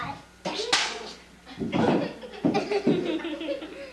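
Children talking and laughing in a small room, with one sharp smack about a second in.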